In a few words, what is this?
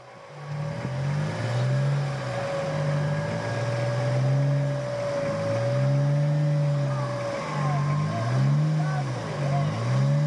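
car engine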